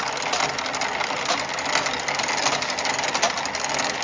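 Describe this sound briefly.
Tinplate toy steam engine, Ferris wheel and model workshop machines all turning together on pulleys and belts, driven by a hand crank rather than steam: a steady, fast clattering rattle of many small moving parts.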